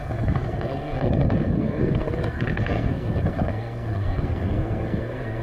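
Rally car engine at full throttle on a gravel stage, its pitch rising and falling as it revs through the gears, with a few sharp cracks along the way.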